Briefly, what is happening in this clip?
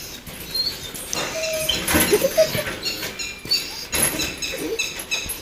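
German Shepherd dog whimpering softly.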